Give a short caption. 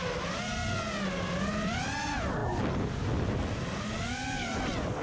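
Brushless motors and 5-inch propellers of a freestyle FPV quadcopter, heard through its onboard camera, whining in a stack of tones that rise and fall with each throttle change.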